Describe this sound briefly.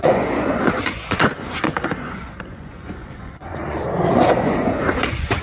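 Skateboard wheels rolling on concrete with a steady rumble.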